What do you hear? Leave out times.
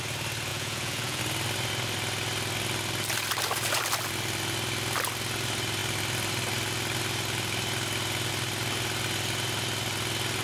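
Small Tohatsu outboard motor running steadily at cruising speed, pushing a pipe raft across the water.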